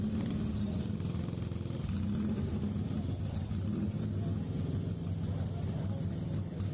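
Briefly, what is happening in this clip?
Small Honda motorcycle engine running close by, idling steadily with small changes in revs.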